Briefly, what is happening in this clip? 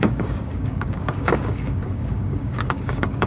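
Scattered light clicks, rattles and scrapes of a fog-light wiring harness being pushed and pulled through the plastic wheel-well liner behind the bumper, over a steady low hum.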